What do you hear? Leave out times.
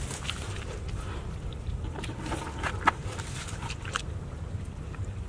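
Hands working in wet mud and grass: scattered small crackles, rustles and wet taps.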